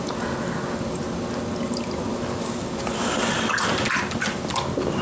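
Hands being washed in water in a clear plastic container, with water trickling and sloshing. A few sharper splashes come about three and a half seconds in.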